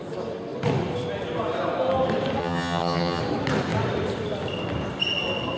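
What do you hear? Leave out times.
Indoor futsal game: players' shouts and kicks of the ball echo around a large sports hall, with a few short squeaks of shoes on the wooden floor.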